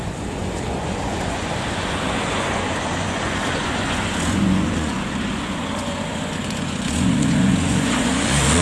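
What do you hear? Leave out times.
Car engine and road noise, steady throughout.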